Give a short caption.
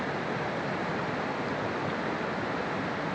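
Steady rushing of a fast-flowing river running over rocks.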